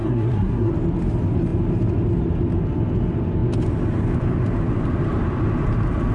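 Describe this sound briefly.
Steady road and engine noise of a moving car, heard from inside the cabin.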